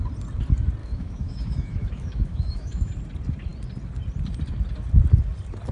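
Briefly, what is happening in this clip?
Hoofbeats of a young mustang cantering under a rider on soft arena sand: dull low thuds in a running rhythm.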